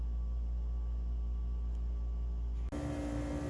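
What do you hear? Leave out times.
Thermotron S-16-8200 temperature chamber running at full cooling toward a −87 °C set point: a steady, deep machine hum.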